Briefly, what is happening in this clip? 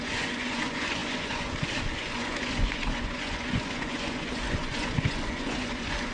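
Mountain bike rolling along a dirt trail: tyre rumble and wind on the camera microphone, with a steady hum underneath and occasional knocks as the bike goes over bumps.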